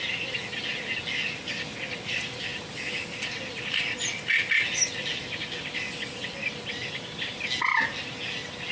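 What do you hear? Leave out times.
Birds calling in a reedbed.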